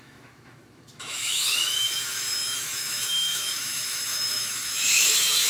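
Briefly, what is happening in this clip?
Two cordless angle grinders running free, a DeWalt DCG413 brushless and a Ryobi, each giving a high motor whine.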